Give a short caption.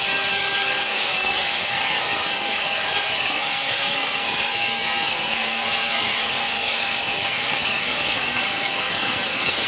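Steady, loud whine and rush of aircraft machinery, with a constant high tone, while hydraulic power retracts a large cargo aircraft's main landing gear during a gear-swing test.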